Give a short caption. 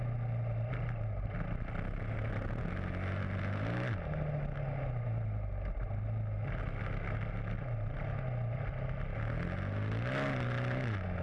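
Dirt bike engine heard close from the rear fender, running hard and revving up and dropping back several times as the throttle is worked and gears change.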